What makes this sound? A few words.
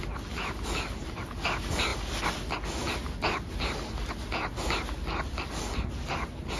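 dog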